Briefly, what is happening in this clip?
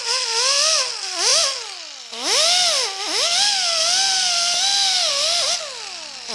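Die grinder spinning a wire cup brush against sheet steel, stripping paint off the lip of a hole. Its whine rises and falls in pitch as the brush is pressed on and eased off.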